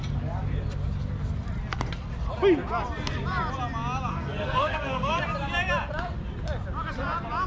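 A softball bat cracks against the ball once, about one and a half seconds in, followed by several players shouting and yelling.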